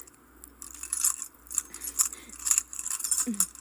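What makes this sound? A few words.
chains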